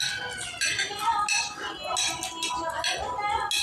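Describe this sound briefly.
Metal spoons clinking and scraping against dinner plates as two people eat rice quickly.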